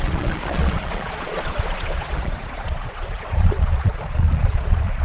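Small mountain creek running over stones, a steady rushing hiss, with irregular low rumbling of wind on the microphone.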